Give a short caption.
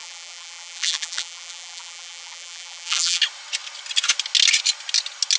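Irregular hand-handling noises at a workbench: sharp clicks, knocks and brief scrapes of plastic parts and small tools as a plastic electrical enclosure is assembled and its lid closed. Several longer rustling clusters stand out among the single clicks.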